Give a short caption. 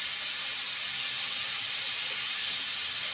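Hot cooking oil sizzling in a pan as cumin seeds and chopped onion fry, with a spatula stirring now and then. A steady hiss that cuts out briefly a few times.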